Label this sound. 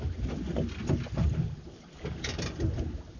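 wind and water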